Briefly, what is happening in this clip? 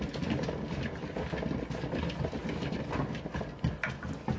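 Hot glass canning jars being lifted out of a water-bath canner with a metal jar lifter and set down on a towel-covered wooden bench: scattered clicks and knocks of metal tongs against glass and jars against wood.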